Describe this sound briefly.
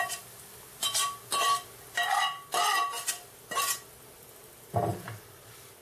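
A spatula scrapes and knocks against metal frying pans, tipping fried carrots and onions into a pan of fried potatoes.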